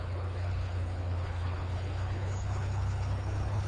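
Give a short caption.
Thai longtail boat's engine running loud and steady as the boat travels at speed, a deep hum under a wash of noise.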